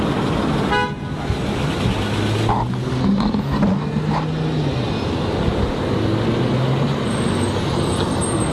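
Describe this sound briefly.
Busy road traffic: cars and other vehicles running past close by, a steady dense rumble with engine tones rising and falling.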